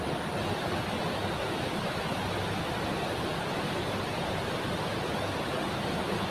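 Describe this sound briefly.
Steady rushing of a shallow stream running over a concrete channel.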